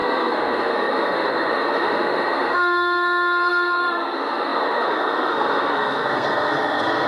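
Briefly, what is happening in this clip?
Garden-scale model train running with a steady mechanical noise.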